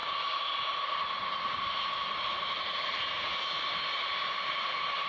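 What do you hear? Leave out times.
Turbofan engines of B-52 Stratofortress bombers taxiing: a loud, steady jet whine with a strong high tone held throughout.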